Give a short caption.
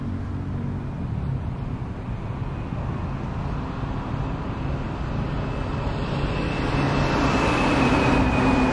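Road traffic going by: a steady rush with a low engine rumble that swells and fades several times as vehicles pass.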